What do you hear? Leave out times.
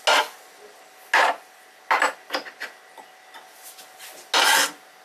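Glass jars and plastic-lidded canisters being set down and slid across a cabinet shelf.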